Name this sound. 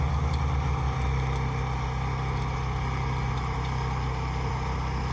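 tiller engine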